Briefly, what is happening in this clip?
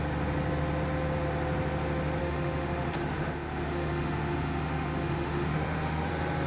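Diesel engine of a Goldhofer heavy-haul transporter running steadily as it moves a steam locomotive.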